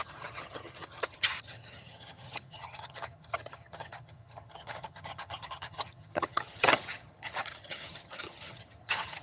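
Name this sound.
utility knife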